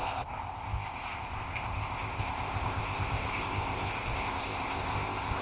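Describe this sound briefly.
Corn-harvest farm machinery running steadily under a low engine hum.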